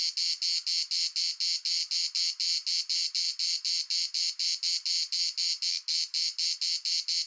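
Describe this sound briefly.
Insect chorus.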